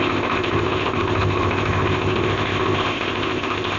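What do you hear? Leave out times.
Swaraj 855 FE tractor's three-cylinder diesel engine running steadily close by as the tractor moves with a loaded gravel trailer.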